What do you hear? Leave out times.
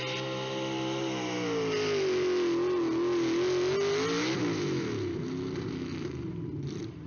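Modified economy hot rod pulling tractor's engine running hard under load while dragging the weight-transfer sled. It is loud and high-revving, and its pitch sags and climbs as the load builds.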